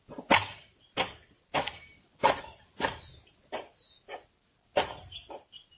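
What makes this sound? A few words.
hoe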